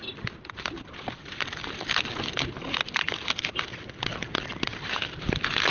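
Plastic bubble wrap crinkling and crackling as hands pull it off and unwrap a parcel, in an uneven run of short, sharp crackles.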